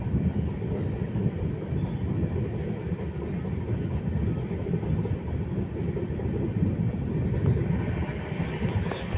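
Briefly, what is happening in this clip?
A freight train passing close by on the adjacent track, heard from a moving train.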